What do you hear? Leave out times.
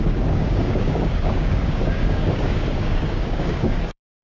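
An off-road jeep fording a shallow rocky river: water rushing and splashing at the wheels under the engine's noise.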